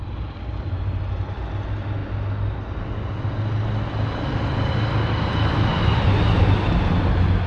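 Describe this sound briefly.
A 1940 Packard Super 8's straight-eight engine and tyres as the coupe drives past.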